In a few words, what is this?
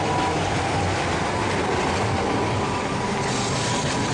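streetcar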